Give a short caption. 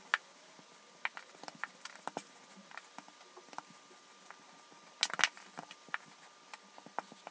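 Soft, scattered taps and knocks of a wooden rolling pin and hands working pide dough on a silicone pastry mat.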